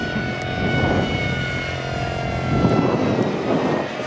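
Radio-controlled model of a Kyushu J7W Shinden flying overhead: a steady high motor-and-propeller whine whose pitch slowly falls, over a continuous rushing noise.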